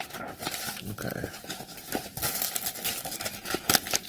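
Packaging being handled and unpacked: irregular crinkling and rustling with many small clicks.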